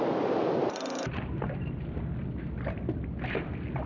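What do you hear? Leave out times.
A steady rushing noise.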